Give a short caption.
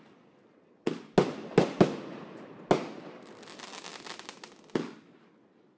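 Consumer aerial fireworks shells launching and bursting.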